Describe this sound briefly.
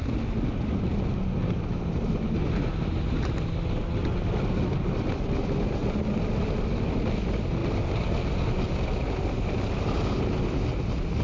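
Race car engine heard from an onboard camera during a lap, its pitch falling and rising with the throttle, over heavy wind noise on the microphone.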